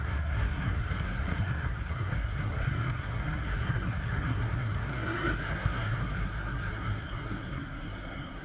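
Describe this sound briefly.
Honda CBR929RR Fireblade inline-four engine pulling hard, its revs climbing slowly under load.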